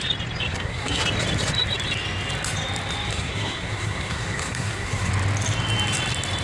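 Pile of dry leaves burning, crackling with many small sharp pops that set in about a second in.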